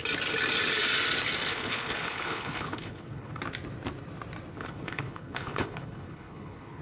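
Dry cat food kibble pouring from a plastic bag into a metal tin: a dense rattling rush for the first two seconds or so that thins out, then a few single clinks of stray pieces.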